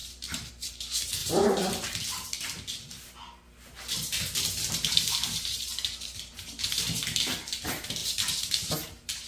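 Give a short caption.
Two Maltese dogs play-fighting, with small clicks and scuffling from their claws and paws on a hard floor.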